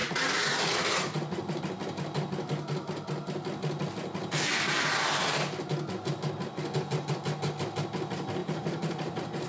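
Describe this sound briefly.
CNY E900 computerized embroidery machine stitching steadily, its needle working in a rapid, even rhythm as it fills a design.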